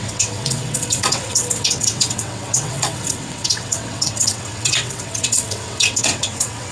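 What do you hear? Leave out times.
Veg pizza puff pastry deep-frying in hot oil in a small, deep kadai over medium heat. The oil sizzles steadily, with irregular sharp crackles and pops all the way through.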